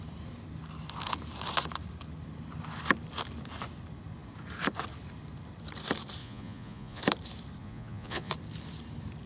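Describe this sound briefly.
Kitchen knife dicing a red bell pepper on a plastic cutting board.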